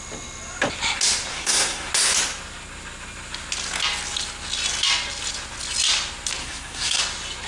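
A series of sharp taps: a quick cluster of four, then a steadier run of about one a second.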